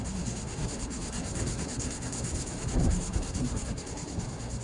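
Pencil shading on paper, a faint steady scratching of the lead, with a single light knock about three seconds in.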